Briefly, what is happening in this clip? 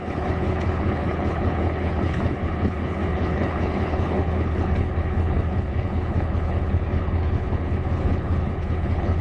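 Diesel locomotive idling close by: a steady low engine drone with an even hum of overtones.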